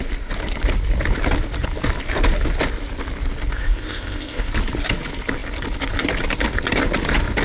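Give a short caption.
Trek Remedy full-suspension mountain bike descending a loose, gravelly trail.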